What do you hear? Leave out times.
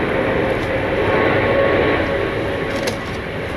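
Steady machine hum with a faint held tone, and a few faint clicks of a zip tie being worked around the timing chain and cam gear.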